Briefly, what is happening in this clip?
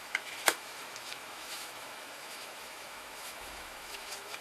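Trading cards and a foil booster pack handled by hand: sparse, faint card clicks and wrapper rustles.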